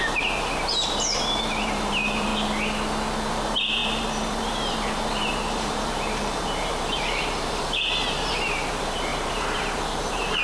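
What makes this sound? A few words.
bird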